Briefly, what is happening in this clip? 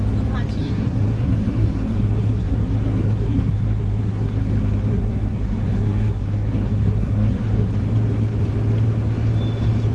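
Steady engine and road drone heard from inside a moving vehicle, with a constant low hum.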